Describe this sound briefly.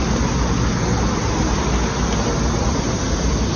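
Airport bus idling at the stop with a faint engine hum. After a cut, the wheels of a hard-shell aluminium suitcase roll over paving in a steady rumbling rattle.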